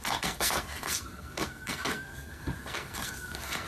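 Greeting cards and papers being handled on a table: a few light taps and rustles as one card is set aside and the next is picked up, mostly in the first second and a half. A faint high tone hums under the rest.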